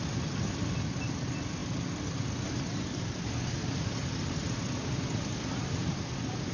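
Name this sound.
motorcycle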